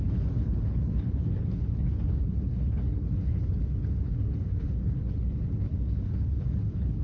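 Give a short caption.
Steady low rumble inside the cabin of an Airbus A380 rolling along the ground after landing, engine and rolling noise heard from a window seat over the wing.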